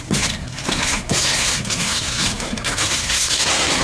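Soft crinkling and rustling of something being handled, with a few sharp clicks; the rustling grows louder near the end.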